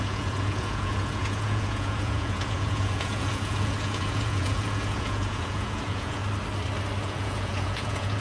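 Fish frying in shallow oil in a pan: a steady sizzle with scattered crackles and pops, over a steady low hum. A sharper click near the end, as a metal spoon lifts the fried pieces out.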